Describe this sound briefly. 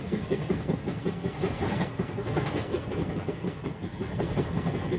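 Passenger train crossing a river bridge, heard from aboard: a steady rumble of wheels on the rails with a fast, even clatter.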